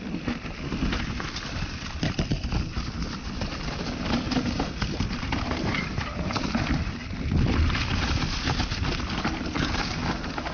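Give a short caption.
Mountain bike riding fast down a rocky singletrack: a continuous rush of tyre and trail noise, with many sharp clatters and knocks as the wheels hit stones.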